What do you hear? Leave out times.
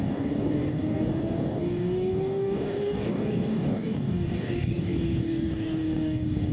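BMW S 1000 RR's inline-four engine running at speed on track, its pitch climbing as the bike accelerates and sinking as it slows.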